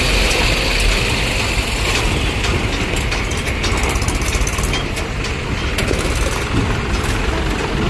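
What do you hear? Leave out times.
Diesel engines of heavy trucks and a tractor running close by as they crawl through a traffic jam: a steady low rumble with a few sharp knocks.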